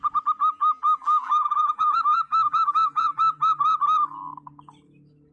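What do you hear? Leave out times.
Zebra dove (perkutut) giving its 'ngerot' (kerot) call.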